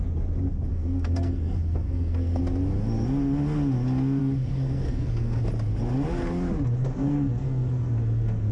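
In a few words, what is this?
car engine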